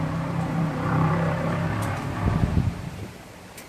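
A car going by with its engine driven hard, "hot rodded": a low steady engine drone that swells briefly and then dies away about three seconds in.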